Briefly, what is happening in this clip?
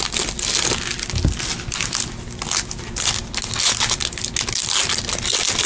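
Foil wrappers of Bowman baseball card packs being torn open and crinkled by hand.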